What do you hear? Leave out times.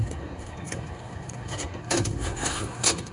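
A metal scraper pries and scrapes a freshly 3D-printed plastic part off a 3D printer's build plate, giving sharp clicks and scrapes at uneven times.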